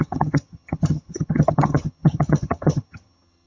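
Typing on a computer keyboard: a quick, irregular run of keystrokes that stops about three seconds in.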